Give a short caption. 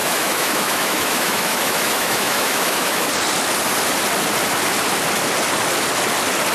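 Fast-flowing river water rushing through whitewater rapids, a steady loud rush with no let-up.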